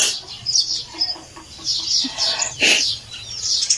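Domestic chickens clucking in short low pulses, with small birds chirping high above them. Two brief breathy rushes come at the start and again about three seconds in.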